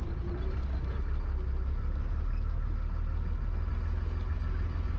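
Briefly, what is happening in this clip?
Chenglong concrete mixer truck's diesel engine and drivetrain heard from inside the cab while driving, a steady heavy low rumble.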